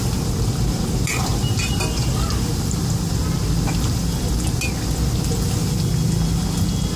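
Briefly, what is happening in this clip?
Cauliflower pakoras deep-frying in a kadhai of hot oil, a steady low sizzle. A metal ladle clinks sharply against the pan a few times as the fritters are turned.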